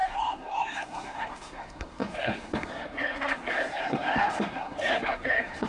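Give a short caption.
An amateur football match heard from the sideline: players' shouts and calls across the pitch, with the sharp knocks of the ball being kicked now and then.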